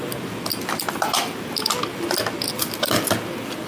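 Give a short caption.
Casino chips clicking against one another as they are handled at the chip stack: a scattering of short, sharp clicks.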